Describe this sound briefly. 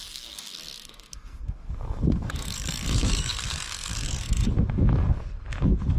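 Fly reel's ratchet clicking rapidly in two long bursts while a hooked rainbow trout is played on a bent fly rod.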